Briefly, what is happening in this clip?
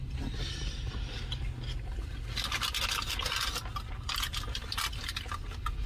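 Aluminium foil wrapper crinkling in short spells as a wrapped taco is handled, mixed with faint chewing and a few light clicks, over a low steady hum.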